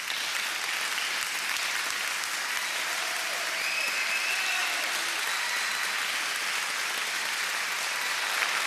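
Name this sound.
applause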